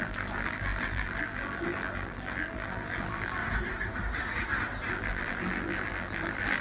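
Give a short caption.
Ducks quacking in the background.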